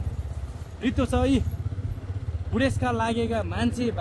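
Speech in two short bursts over the steady low rumble of a motorcycle running along the road.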